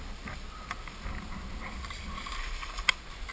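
Low wind rumble on an outdoor action-camera microphone, with a few faint clicks from ski and line gear being handled.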